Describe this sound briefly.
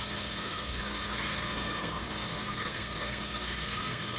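Kitchen tap running steadily into the sink while raw chicken legs are rinsed under the water.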